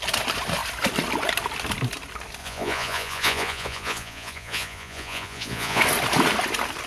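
Irregular splashing and sloshing of steps wading through shallow swamp water, with leaves rustling, growing louder about two thirds of the way through.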